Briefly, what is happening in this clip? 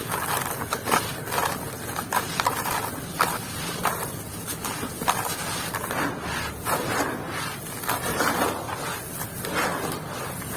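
A dry, gritty sand block being crushed and crumbled by hand, with crunching, crackling and scraping as grains and small chunks pour into a basin of loose grit.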